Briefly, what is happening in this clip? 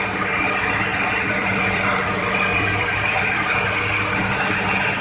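Hitachi crawler excavator's diesel engine running steadily under close microphone, with a high hydraulic whine as the boom and bucket work in the swamp mud.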